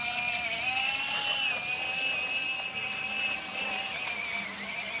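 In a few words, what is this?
rc boat motor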